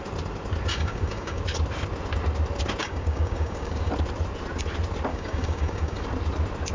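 Scattered light clicks and taps of wires and small plastic connectors being handled, about half a dozen at uneven intervals, over a low, unsteady rumble.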